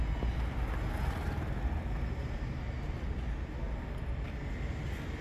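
Steady low rumble of an engine idling in the background.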